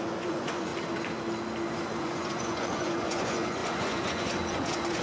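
Low-floor electric tram passing close by on street rails: a steady hum over the rolling noise, with wheel clicks and rattles that get louder from about two and a half seconds in.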